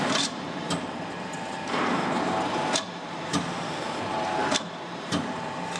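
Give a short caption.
Anyang 25-ton blacksmith hydraulic press working hot steel: its hydraulic unit runs with a steady hum whose tones come and go, over frequent sharp clicks and knocks at irregular intervals.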